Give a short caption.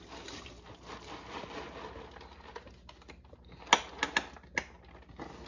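Metal kitchen tongs clicking and clinking against a steaming aluminium stockpot and a plate as food is lifted out.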